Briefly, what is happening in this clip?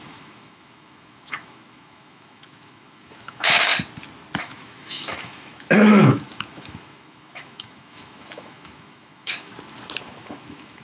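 A man clearing his throat.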